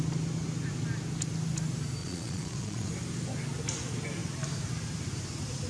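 A steady low motor hum with faint voices over it, and a few light clicks.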